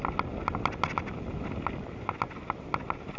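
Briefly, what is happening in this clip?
Mountain bike riding over dirt and sand tracks: irregular bursts of rattling clicks as the bike jolts over bumps, over a steady rumble of tyres and wind.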